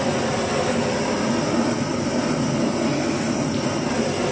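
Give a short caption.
Handheld gas torch burning with a steady hiss as it is passed over wet acrylic paint to bring up cells.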